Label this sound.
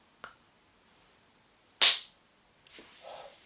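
container lid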